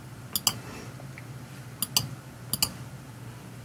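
Computer mouse button clicking: three quick double clicks, each a press and release, about half a second in, two seconds in and near three seconds in, over near silence.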